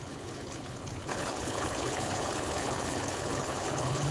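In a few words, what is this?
boiling stew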